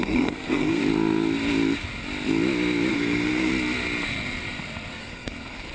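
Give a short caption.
Husaberg dirt bike engine heard close from on the bike, revving up and down again and again as it is ridden over a rough trail.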